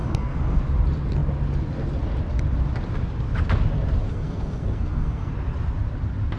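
Low steady rumble on the camera microphone, with a few short sharp clicks.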